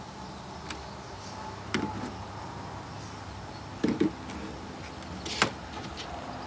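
A few scattered clicks and light knocks as grooming tools are handled and set down on a plastic folding table, the sharpest about two thirds of the way in, over a steady background hum.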